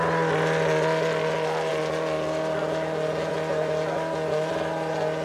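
Red Bull RB8 Formula 1 car's 2.4-litre Renault RS27 V8 running while the car is stationary, holding a steady engine note with no change in revs.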